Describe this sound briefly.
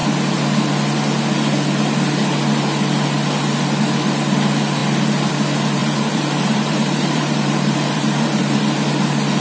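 Steady low mechanical hum with a faint higher tone above it.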